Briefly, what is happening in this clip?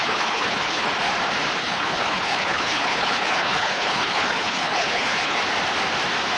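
Rows of textile mill machinery running together: a loud, steady, even din with no break or rhythm.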